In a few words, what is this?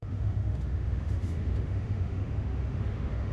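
traffic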